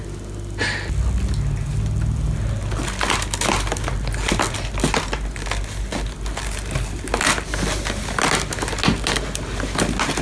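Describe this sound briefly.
Cardboard crinkling and tearing as a door of an L.O.L. Surprise! advent calendar is picked open by hand, in irregular sharp crackles and snaps.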